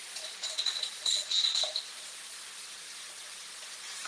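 Saltfish and peppers frying in oil in a pan, a steady sizzle. In the first two seconds comes a quick run of sharp, ringing clinks as a knife and a glass jar of jerk paste are handled.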